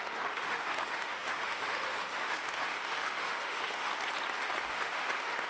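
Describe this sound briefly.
An audience applauding steadily and at an even level for about half a minute, welcoming a speaker who has just been introduced.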